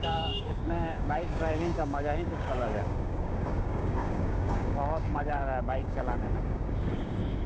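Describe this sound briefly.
Steady low rumble of road and wind noise from a vehicle driving along a busy road, with passing traffic.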